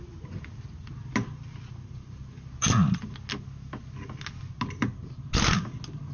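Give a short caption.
Metal clicks and clanks of a flywheel puller and socket tools working on a Honda Vario 110's alternator flywheel as it is pulled off the crankshaft.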